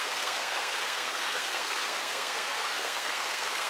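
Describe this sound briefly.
Shallow water rushing steadily over the limestone cascades of a waterfall, a constant even rush with no breaks.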